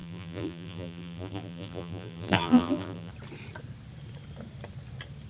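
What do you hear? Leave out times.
A man gulping juice straight from a bottle in quick, repeated swallows.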